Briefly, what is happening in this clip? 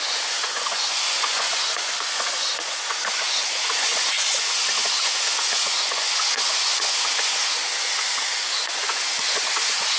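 Soapy froth on a grey mineral slurry in a plastic bucket fizzing and crackling as its bubbles pop.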